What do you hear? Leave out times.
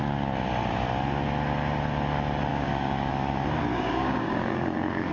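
Racing motorcycles running through a bend on a dirt flat-track oval, their engines revving.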